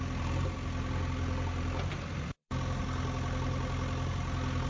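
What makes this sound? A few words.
engine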